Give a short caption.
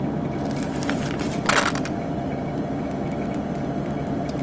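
A piping bag of whipped cream being squeezed out in rosettes, giving a few short, soft squishing and crinkling sounds. A steady low room hum runs underneath.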